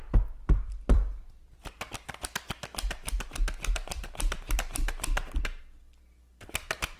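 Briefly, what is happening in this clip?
A tarot deck being shuffled and handled by hand: scattered slaps and taps of cards.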